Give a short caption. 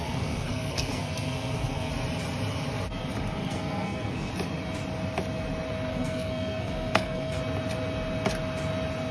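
A steady machine-like hum with a thin constant whine that fades in and out, and occasional faint clicks.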